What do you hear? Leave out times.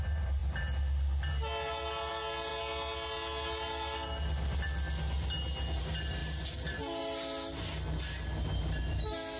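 BNSF freight train's diesel locomotives running.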